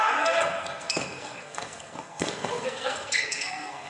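Voices calling out in a sports hall, with a handball bouncing on the court floor: sharp thuds about one second and two and a half seconds in.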